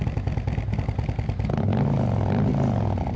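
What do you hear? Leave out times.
A 2020 Harley-Davidson CVO's Milwaukee-Eight 117 V-twin with a full stage two engine upgrade, idling just after a start.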